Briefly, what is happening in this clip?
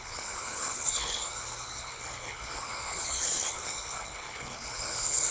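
Aerosol can of Raptor bed liner, fitted with a trigger spray handle, hissing as the coating is sprayed onto the truck's body.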